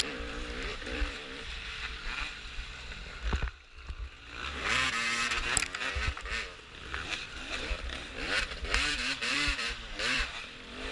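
Dirt-bike engine revving hard up and down as the bike is ridden over a rough woodland trail, with knocks from the terrain. The engine note dips briefly about three and a half seconds in, then picks up again with quick rising and falling revs.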